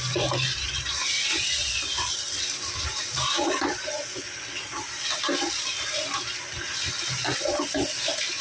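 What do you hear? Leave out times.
Chicken and potato pieces in masala sizzling in a pot while being stirred with a slotted spatula, with several soft knocks and scrapes of the spatula against the pot.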